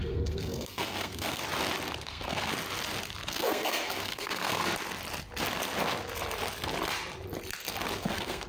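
Brown packing tape ripping off its roll in rasping pulls, with a plastic mailer bag crinkling and rustling as it is wrapped and taped; the longest, loudest tape pull comes about three and a half to four and a half seconds in.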